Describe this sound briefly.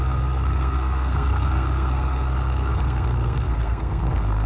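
Microlight trike's engine running loud from the open cockpit during the approach and landing, its note shifting several times as the throttle is changed.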